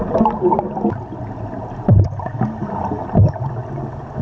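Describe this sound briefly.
Muffled underwater sound through a camera housing: scuba divers' exhaled bubbles gurgling over a steady hum.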